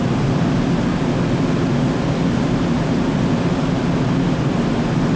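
Steady low drone with a hiss, from the anchored ship's machinery, holding at an even level.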